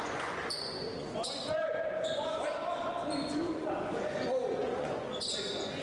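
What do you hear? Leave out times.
A basketball being bounced on a hardwood gym floor during live play, among players' and spectators' shouts and calls, with the echo of a large gymnasium.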